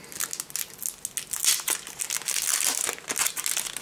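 Pokémon card-pack packaging being opened by hand: the paper mystery-pack envelope and the booster pack inside it crinkling and crackling in a quick, irregular run of sharp rustles.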